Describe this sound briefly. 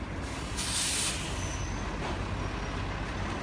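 City street traffic with a heavy vehicle, a bus or truck, running with a low engine rumble.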